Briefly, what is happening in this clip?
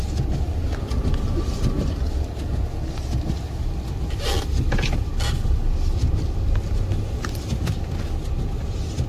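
Steady low rumble heard inside the cab of a Ram pickup truck rolling slowly through deep snow: engine and tyres working through a snow-covered parking lot, with a couple of brief louder swishes along the way.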